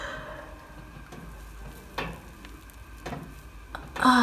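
A few faint, scattered clicks and taps around the oven as the metal cake tin and rack are handled, with a brief hum of a voice near the end.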